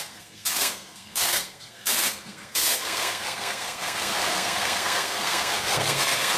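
Rice being winnowed on a woven bamboo winnowing tray (nyiru). Grains are flipped up and caught with a sharp rattling swish about every 0.7 s, five times. Then they are swirled around the tray in a steady rustle for about four seconds, fading near the end.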